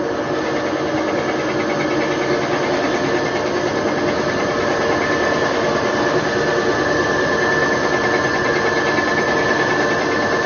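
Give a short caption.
Electric fleece-finishing machine for sheepskins spinning up and running with a steady whine as a wool pelt is worked against its rotating roller.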